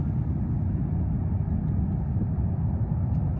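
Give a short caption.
Boeing 717's Rolls-Royce BR715 turbofan jet engines at high thrust for takeoff, a loud, steady low roar.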